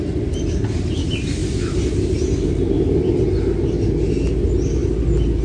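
Steady low background noise with faint, scattered bird chirps.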